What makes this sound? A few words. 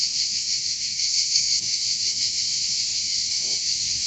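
cricket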